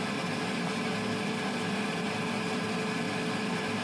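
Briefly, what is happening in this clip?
Soldering torch flame hissing steadily over a ventilation fan's hum, heating a flux-coated brass piece and its solder chips before the solder flows.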